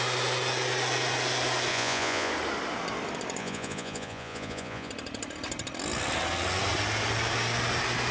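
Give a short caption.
STIHL SR 5600 backpack mist blower's two-stroke engine running steadily at high speed, blowing fog out through the fogger nozzle.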